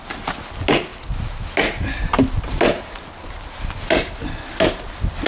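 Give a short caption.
Cold Steel Trail Hawk tomahawk chopping into a hard, seasoned elm log.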